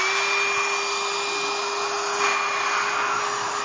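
Handheld electric hot-air blower switched on, its fan spinning up in a fraction of a second and then running steadily with a whine over the rush of air. It is pressed against the phone's back cover, heating it to soften the adhesive before prying it off.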